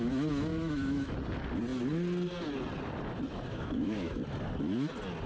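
Enduro motorcycle engine revving up and easing off repeatedly as the throttle is worked, with a few quick blips a little after halfway.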